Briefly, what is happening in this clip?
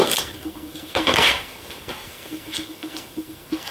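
Kitchen knife slicing through radishes and striking a wooden cutting board: a series of sharp, irregularly spaced knocks.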